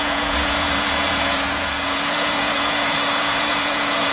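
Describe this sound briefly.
Steady fan-like drone with a constant low hum, running evenly throughout. A few small sharp clicks of metal tools on phone parts stand out above it.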